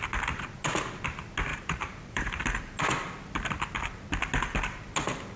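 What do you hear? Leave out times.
Typing on a computer keyboard: a rapid, irregular run of key clicks.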